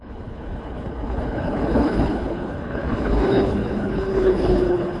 Sound effects > Vehicles
A Tram passes by
Passing, Tram, Tram-stop